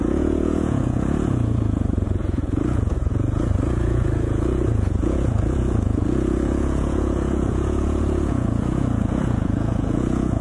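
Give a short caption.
KTM 450 dirt bike's single-cylinder four-stroke engine running under riding load, its pitch rising and falling over and over as the throttle is opened and rolled off.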